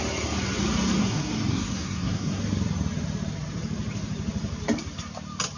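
A motor vehicle engine idling: a steady low hum with a fast flutter, easing somewhat near the end. Two sharp clicks come about four and a half seconds in.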